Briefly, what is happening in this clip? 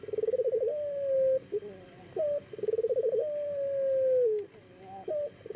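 Male Barbary dove (puter) in breeding condition cooing over and over, calling for a female.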